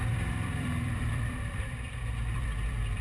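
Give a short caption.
An 1835 cc air-cooled VW flat-four engine pulls a heavy sand car across the dunes. The engine note rises and falls as the throttle is worked.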